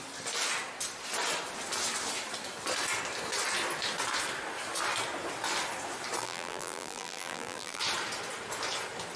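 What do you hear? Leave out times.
Footsteps crunching and scuffing over small loose rocks on a cave floor, echoing.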